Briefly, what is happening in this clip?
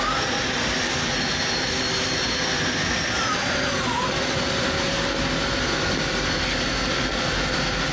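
Doosan Lynx 220G Super CNC gang tool lathe running with coolant flowing.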